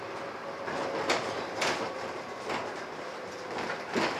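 Inside a Scania N230UD double-decker bus on the move: a steady running drone with a faint held tone, broken by a series of sharp knocks and rattles from the body and fittings as it rides over the road surface. The loudest knocks come about a second in and near the end.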